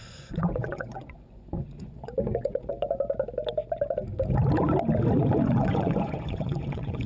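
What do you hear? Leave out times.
Underwater sound of a scuba diver's regulator.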